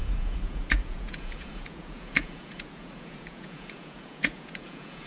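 Near-quiet woodland with three sharp clicks about a second and a half to two seconds apart, and a few fainter ticks between them.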